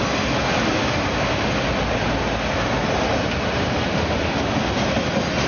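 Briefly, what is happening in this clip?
Freight train of autorack cars rolling past, its steel wheels running steadily over the rails with a continuous clatter.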